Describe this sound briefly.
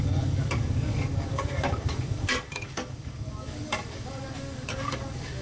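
Metal spatulas clanking, chopping and scraping on a large flat iron griddle (tawa) in irregular sharp strikes.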